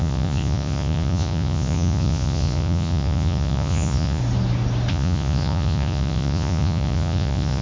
Soundscapes > Nature
Dryer, starling, red shoulder hawk and eve breezes 07/20/2022
Dryer, starling, red shoulder hawk and eve breezes
dryer, nature, red-shoulder-hawk, countryside, field-recording, starling, rural, birds, field-recordings